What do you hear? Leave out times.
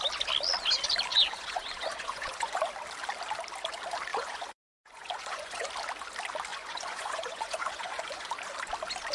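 Looped background track of trickling, streaming water.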